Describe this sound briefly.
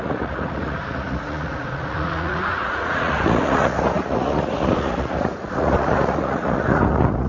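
A car engine revving.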